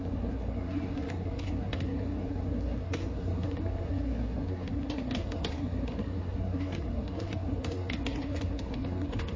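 Typing on a computer keyboard: a few scattered keystrokes, then quicker runs of clicks in the second half, faint over a low steady hum.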